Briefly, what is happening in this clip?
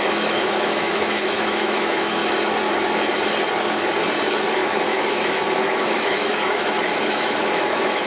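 Clay brick extrusion machine running steadily, with an even mechanical noise that does not let up.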